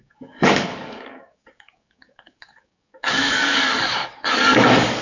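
Daewoo 3.6 V cordless screwdriver running in two short bursts of about a second each, driving a screw into semi-hard wood. It is labouring, which the user thinks may be the battery running low. There is a sharp knock less than a second in and another loud knock during the second burst.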